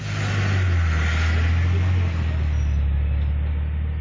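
Steady low drone of a motor vehicle's engine with road noise and hiss over it.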